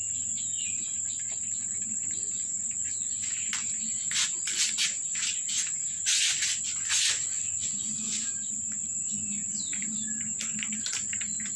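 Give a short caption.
Steady high-pitched insect drone, like crickets or cicadas, running unbroken.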